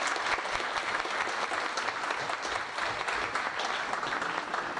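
Audience applauding, many hands clapping together, easing off slightly toward the end.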